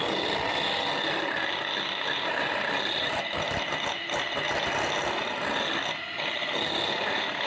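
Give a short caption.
Electric hand mixer running steadily, its two wire beaters whipping instant coffee, sugar and hot water into foam in a glass bowl.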